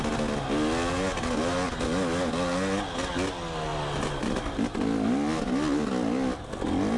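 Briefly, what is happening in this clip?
KTM enduro dirt bike engine revving up and down over and over as the bike is ridden along rough single track, with frequent short knocks and clatter from the bike over the ground.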